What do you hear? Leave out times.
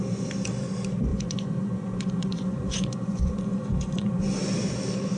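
Small screwdriver turning screws on a metal spinning reel as it is taken apart: faint scattered clicks and light metal-on-metal scraping.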